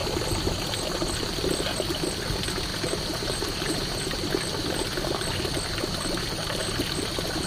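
Water trickling and gurgling in a flooded rice paddy at night, steady and fairly quiet, with a faint high chirp repeating about twice a second over it.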